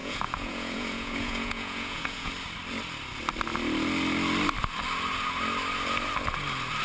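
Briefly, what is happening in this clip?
Dirt bike engine running on a trail ride, its pitch rising and falling repeatedly as the throttle opens and closes, with a few sharp knocks from bumps.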